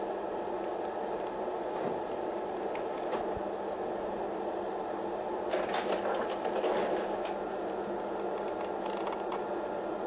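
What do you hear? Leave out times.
A slide projector running with a steady fan hum, broken by short clusters of clicks and clacks from its slide-change mechanism.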